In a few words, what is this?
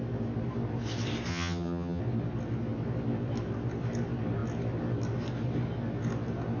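pen nib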